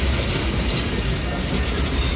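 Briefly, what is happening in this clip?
Train rolling past on the rails, a steady rumble of wheels and wagons.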